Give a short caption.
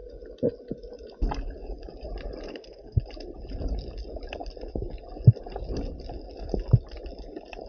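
Muffled underwater sound of moving water picked up by an action camera below the surface.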